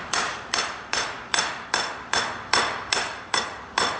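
Rubber mallet tapping a trike's rear axle home through its swingarm bearing carrier: a steady run of sharp strikes, about two and a half a second, each with a brief metallic ring.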